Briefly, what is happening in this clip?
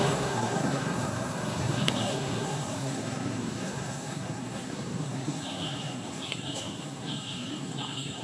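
Outdoor ambience.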